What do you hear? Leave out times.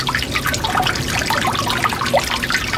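Water trickling and dripping steadily from a leaking pipe, a continuous dense patter of many small drips.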